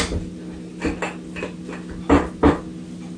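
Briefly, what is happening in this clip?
Hands working soft dough into a metal bagel pan on a countertop: a few soft knocks and taps.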